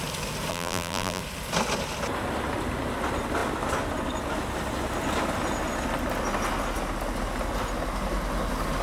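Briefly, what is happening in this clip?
Komatsu D65P bulldozer's diesel engine running steadily.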